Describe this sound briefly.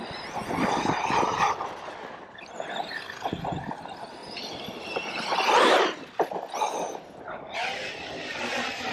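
Arrma Kraton 6S electric RC monster truck being driven hard. Its motor whines in surges that rise and fall in pitch, over wind noise on the microphone.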